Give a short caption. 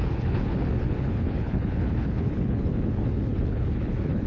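Steady wind rushing over the microphone together with the BMW R1150R's boxer-twin engine running at road speed, its note rising and falling faintly a couple of times.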